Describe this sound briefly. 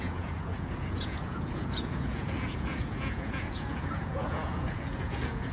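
Flock of Canada geese and mallard ducks calling: many short, scattered calls and quacks over a steady low rumble.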